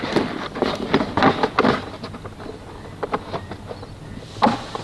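Irregular soft taps and rustling, most of them in the first two seconds, then one sharp click near the end: footsteps and handling noise from someone moving with the camera.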